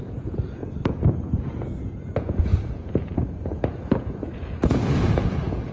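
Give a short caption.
Fireworks going off down the street: a scatter of sharp pops and cracks.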